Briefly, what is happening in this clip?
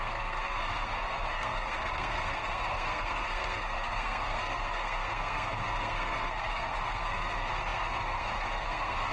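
B-Mod dirt-track race car's engine running steadily, heard from inside the cockpit, its pitch drifting only slightly with no hard revving.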